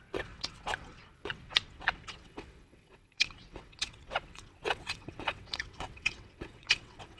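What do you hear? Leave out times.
A man chewing a mouthful of goat offal close to the microphone: irregular wet smacks and crunchy clicks of chewing.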